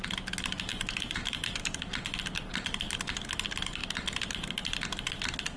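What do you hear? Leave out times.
Fast continuous typing on a Keycult No.1/65 mechanical keyboard with lubed Pomcicle linear switches, a polycarbonate plate and GMK keycaps.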